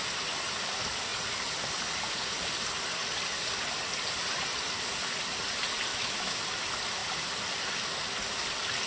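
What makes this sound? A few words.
stream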